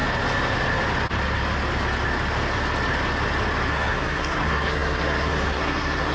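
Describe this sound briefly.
Heavy diesel truck engine idling steadily, a deep even rumble with a steady high-pitched whine above it.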